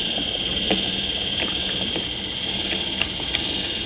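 HO-scale model train, a battery-powered Plymouth switcher pulling coal hoppers, rolling along the track: faint, irregular clicks of wheels over rail joints and turnouts, over a steady hiss.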